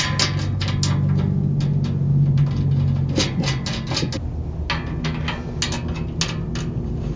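Small metallic clicks and taps, irregular and quick, of quarter-inch button head bolts and serrated flange nuts being dropped into the cargo basket's mounting slots and started by hand, over a faint low hum.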